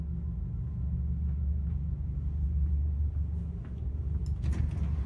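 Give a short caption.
Steady low rumble of an ED4M electric train running, heard inside the passenger car.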